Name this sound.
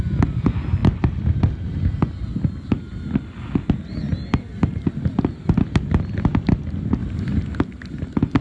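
fireworks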